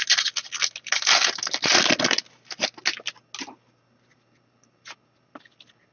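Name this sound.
foil wrapper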